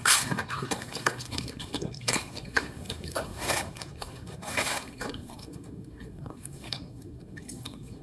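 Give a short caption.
A pit bull chewing and biting raw meat close to the microphone: wet, crackling chews and crunches.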